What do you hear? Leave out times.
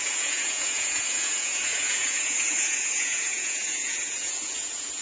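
Artificial rockwork waterfall.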